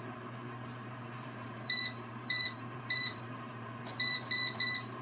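Ultrean air fryer oven's touch panel beeping six times as the cooking temperature is stepped up, three short beeps about half a second apart, then three quicker ones. Under them the fryer's fan runs with a steady hum.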